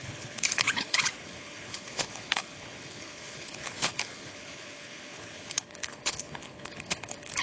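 Light metallic clicks and clinks in small scattered clusters as bolts are run down into an aluminium aircraft wheel with hand tools and a cordless screwdriver, busier near the end.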